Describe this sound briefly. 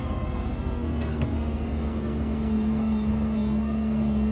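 Heavy engine running steadily.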